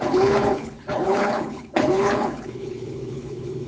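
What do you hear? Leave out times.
GE GTW465ASN1WW top-load washer agitating towels in sudsy water.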